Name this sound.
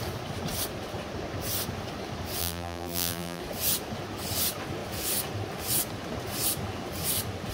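swishing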